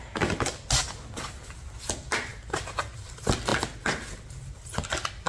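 Tarot deck being shuffled by hand, the cards giving a run of irregular light snaps and flicks as they are cut and slid against each other.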